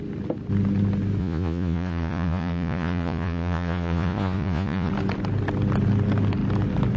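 Rain falling on a black plastic tarp, many sharp drop ticks throughout, over a steady low hum.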